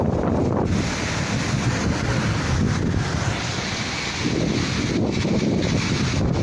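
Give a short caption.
Summer storm: strong gusting wind buffeting the microphone over the steady rush of a heavy downpour.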